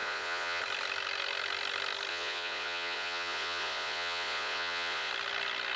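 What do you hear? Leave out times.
Massey Ferguson 185 tractor's four-cylinder diesel engine running steadily under load as it pulls a rotary tiller through dry soil.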